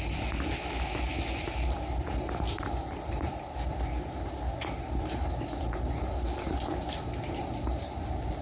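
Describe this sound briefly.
Crickets trilling steadily at one high pitch, with scattered faint clicks and a low rumble underneath.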